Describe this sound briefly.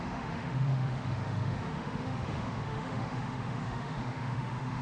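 SANY excavator's diesel engine running steadily as it digs.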